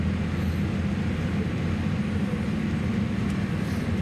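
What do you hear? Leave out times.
Steady low cabin hum inside a Boeing 787-8 airliner on the ground as it begins to move back from the gate, with a few faint ticks.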